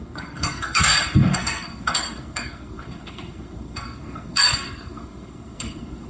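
Small glassware and a spoon being handled on a glass tabletop: a string of light clinks and taps, some with a brief glassy ring, the loudest a little before four and a half seconds in.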